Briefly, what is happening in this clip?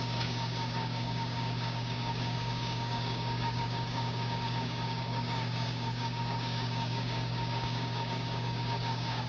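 Steady low hum with a thin steady high tone and a light hiss.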